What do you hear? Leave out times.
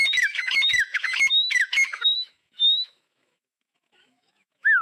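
Female grey francolin (teetar) calling.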